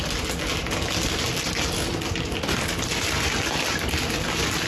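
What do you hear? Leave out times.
Thin plastic freezer bag crinkling and rustling continuously as it is wrapped around a hand-held shower head, with many small crackles from the handling.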